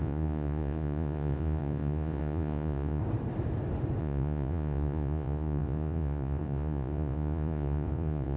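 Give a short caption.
Steady low drone of a car's tyre and engine noise, heard from inside the cabin while cruising at motorway speed.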